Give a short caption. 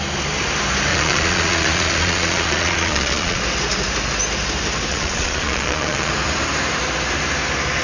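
Heavy diesel engine running steadily while a dump truck tips its load of earth.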